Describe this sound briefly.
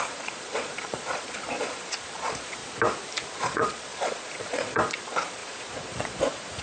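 A person eating crunchy raw food close to the microphone: many short crisp crunches and chewing noises, with bites of raw red shallot among them.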